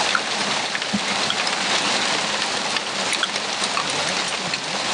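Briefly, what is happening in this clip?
Hail shower pelting down: a steady loud hiss of falling hail, peppered with many small sharp ticks of hailstones striking.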